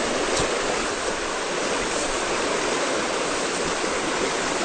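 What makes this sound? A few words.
river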